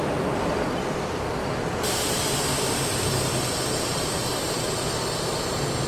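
A Budd R32 subway train standing in the station with its doors open, its equipment running with a steady low hum. About one and a half seconds in, a steady high hiss starts abruptly and continues.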